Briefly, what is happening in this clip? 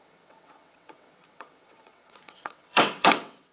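Hammer striking a steel punch held on the softened (untempered) jaw tip of a pair of pliers on a steel block, metal on metal, to dent a cavity into the jaw. The blows come in bursts.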